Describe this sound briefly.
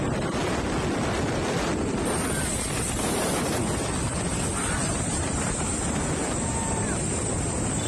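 Wind rushing over the microphone of a moving vehicle, mixed with steady road and engine noise.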